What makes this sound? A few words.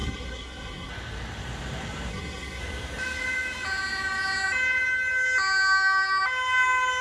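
ambulance siren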